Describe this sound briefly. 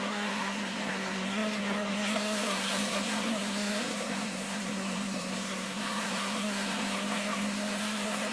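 Small petrol engine of a single-wheel power weeder running steadily under load as its tines till the soil between crop rows.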